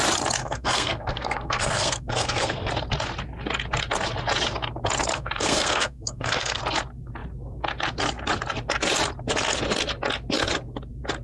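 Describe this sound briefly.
Cardboard jigsaw puzzle pieces being handled and slid across a table: irregular clicks and scrapes that come in busy flurries, with sparser stretches between.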